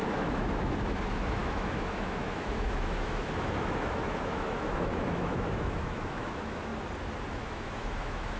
Under St Johns Bridge, parking lot, midafternoon, crow, recorder on car hood, 3 folks present
OR, USA